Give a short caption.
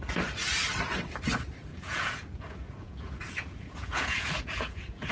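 Paper instruction booklet being opened and its pages turned and smoothed flat: soft rustling swishes of paper, with a few light ticks.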